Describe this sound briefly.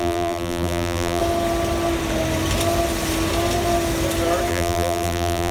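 Sherp amphibious ATV running under way, heard from inside the cab: a steady engine and drivetrain whine over a low rumble.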